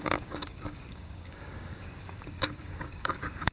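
Handling noise from a compact camera being worked to zoom in: irregular small clicks and brief rustles. A sharp click comes just before the end, after which the sound briefly drops out.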